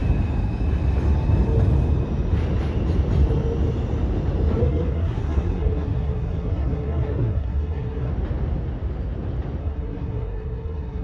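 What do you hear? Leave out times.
New York City subway train running through the station.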